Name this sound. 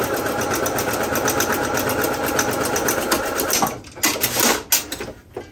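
sewing machine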